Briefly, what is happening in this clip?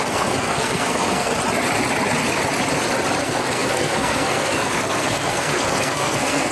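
Fast, shallow stream water rushing and churning close up as hands scrub a goat's head in the current.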